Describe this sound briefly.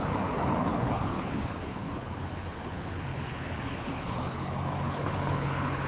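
Road traffic with cars driving by, including a classic car passing, and stretches of low engine hum.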